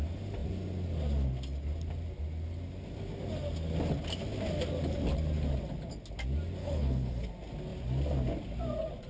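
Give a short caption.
1960 Willys Station Wagon engine pulling at low revs over slickrock, heard from inside the cab.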